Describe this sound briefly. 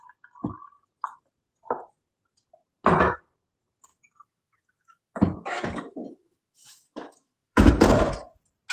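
Kitchenware being handled.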